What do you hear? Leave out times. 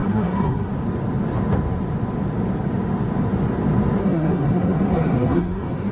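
Keihan 13000 series electric train heard from the cab: a steady hum with a constant high tone while it stands at the platform.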